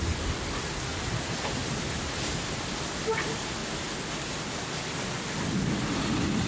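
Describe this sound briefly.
Heavy thunderstorm downpour: a steady hiss of rain, with low rumbles of thunder swelling and fading a few times.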